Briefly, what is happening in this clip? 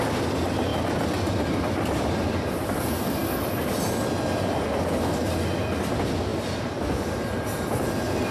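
Intermodal freight train rolling past close by: a steady rumble of double-stack container cars and trailer-carrying flatcars, with wheels clacking over the rail joints.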